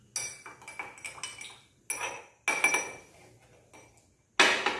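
Metal spoon clinking and scraping against a drinking glass as a mixture is stirred, with glass knocking on glass: a string of sharp ringing clinks, the loudest about four and a half seconds in.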